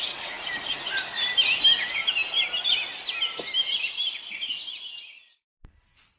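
Many small birds chirping and twittering at once in a dense, overlapping chorus that fades out about five seconds in. A short thump and a brief hiss follow near the end.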